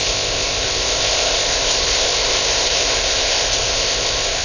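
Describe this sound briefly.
Steady outdoor night background hiss.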